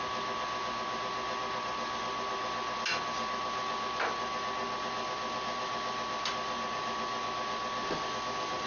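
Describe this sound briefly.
Gas furnace draft inducer motor starting up.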